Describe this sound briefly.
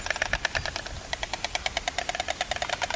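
White stork clattering its bill.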